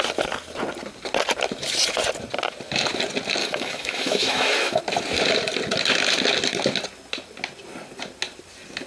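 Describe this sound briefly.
Siberian husky puppies at play, crinkling and tearing paper with scattered sharp clicks and taps; the rustling swells in a few longer stretches and dies back between them.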